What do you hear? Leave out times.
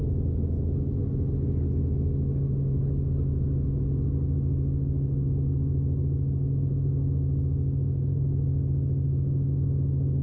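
Light helicopter's engine and rotor drone heard inside the cabin in flight, steady with a strong low hum.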